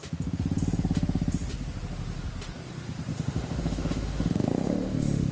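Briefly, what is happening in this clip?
Motorcycle engine running and being revved as the bike is ridden through a shallow, stony river.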